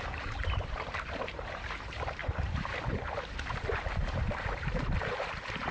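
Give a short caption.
Several people wading barefoot through shallow stream water, their feet splashing and sloshing in an irregular run of strokes.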